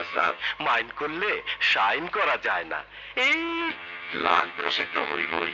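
Film dialogue: speech only, with one long drawn-out word about two-thirds of the way through.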